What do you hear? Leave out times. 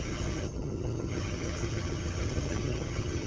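Top-loading washing machine running, heard from inside its drum.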